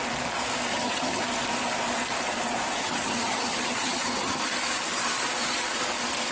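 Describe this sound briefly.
Chicken breast fillets sizzling steadily in a hot non-stick frying pan as more pieces are laid in.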